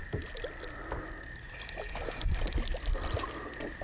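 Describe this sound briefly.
Water splashing and sloshing as a hooked crappie thrashes at the surface and is scooped into a landing net.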